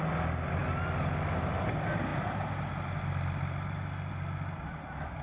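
Fiat Al-Ghazi tractor's diesel engine running steadily under load as it hauls a trolley loaded with sugarcane out of deep mud, with a brief dip about four and a half seconds in.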